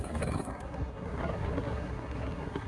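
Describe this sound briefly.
Wind rushing over a phone microphone held out of a moving car's window, with tyre noise from the wet road underneath.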